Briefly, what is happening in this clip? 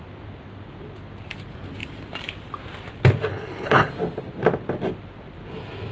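Hands handling a small plastic cooling fan and its wires on a desk.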